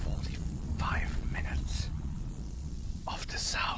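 A person whispering in two short breathy phrases, a second or so in and again near the end, over a steady low rumble.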